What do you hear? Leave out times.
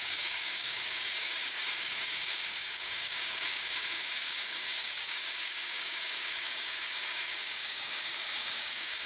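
Small 110-volt plasma cutter cutting through a metal plate about an eighth of an inch thick.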